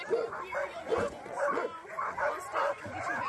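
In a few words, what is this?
dog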